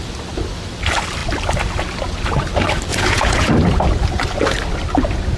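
Wind buffeting the microphone while a hooked bass is fought from a small boat: a run of irregular clicks, splashes and knocks begins about half a second in, the loudest a knock about three and a half seconds in.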